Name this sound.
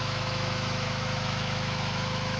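excavator engine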